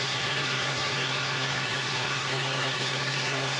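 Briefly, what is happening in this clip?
TYM 574 diesel tractor driving a PTO-powered Titan 185 flail mower, the rotor grinding up dry brush and grass. A steady loud hum with scattered crackles of material being shredded.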